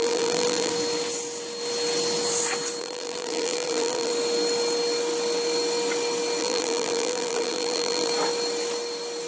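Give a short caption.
Vacuum cleaner running with a steady whine as its hose sucks dust out of a refrigerator's clogged condenser coils. The sound dips briefly a few times.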